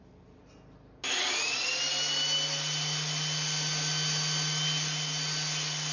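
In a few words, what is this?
angle grinder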